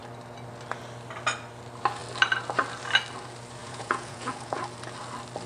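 Wooden spatula stirring and clacking against a wok as garlic, ginger, dried chili peppers and Sichuan peppercorns fry in hot oil with a low sizzle. The clacks start about half a second in and come irregularly, several a second, over a steady low hum.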